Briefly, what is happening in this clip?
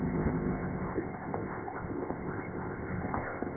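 Water splashing and sloshing in a shallow inflatable paddling pool as a Newfoundland dog paws and stomps in it and shakes water from its coat.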